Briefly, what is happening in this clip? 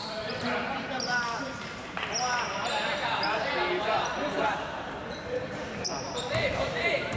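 Basketball game sounds in an echoing sports hall: a ball bouncing on the wooden court, short high squeaks of sneakers, and players' voices calling out indistinctly.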